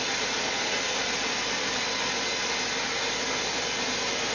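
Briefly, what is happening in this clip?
A large band sawmill's blade cutting lengthwise through a huge mahogany log, a steady loud sawing hiss and whine.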